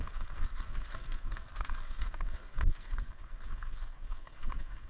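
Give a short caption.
Mountain bike ridden fast down a rough dirt trail, heard from a camera on the bike or rider. Wind buffets the microphone with a low rumble, while the bike clatters and knocks irregularly as it rattles over roots and rocks.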